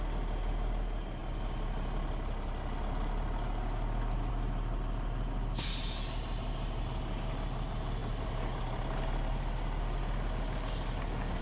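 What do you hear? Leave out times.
Kenworth T800 semi tractor's diesel engine running at low speed while it backs a 53-foot trailer into a loading dock.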